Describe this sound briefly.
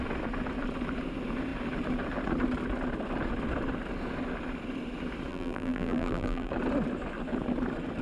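Wind buffeting the microphone of a mountain biker riding a dirt fire road, mixed with the steady rolling noise of the bike, with a constant low hum running under it.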